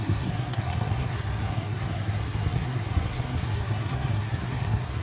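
A steady low motor hum that runs unbroken and does not change.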